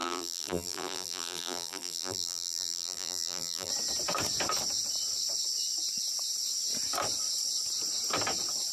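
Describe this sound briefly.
Sharp knocks and strikes from hand-tool building work.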